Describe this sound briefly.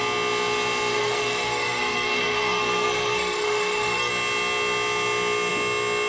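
MaxJax portable two-post car lift's electric hydraulic power unit running with a steady hum while it raises a car.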